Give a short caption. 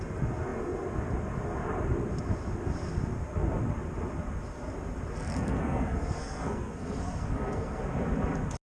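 Wind buffeting the microphone.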